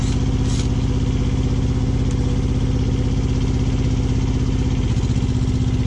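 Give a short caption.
Semi-truck's diesel engine idling steadily.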